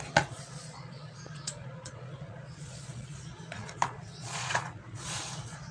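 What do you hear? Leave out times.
Scattered light knocks and rubbing of a plastic bowl, plastic cutting board and knife being handled on a tabletop, over a steady low hum.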